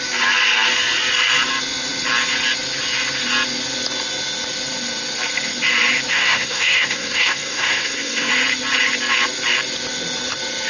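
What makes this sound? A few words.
lathe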